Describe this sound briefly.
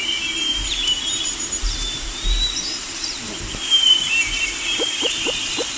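Wild birds chirping and whistling in short gliding calls over a steady hiss, like a nature ambience track.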